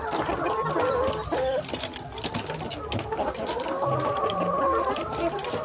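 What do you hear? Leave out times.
Caged laying hens clucking, with several drawn-out rising-and-falling calls standing out from the flock's steady clucking.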